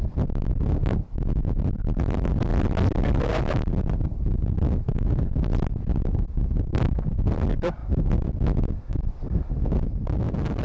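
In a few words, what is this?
wind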